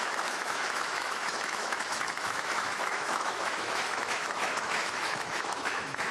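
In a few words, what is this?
applause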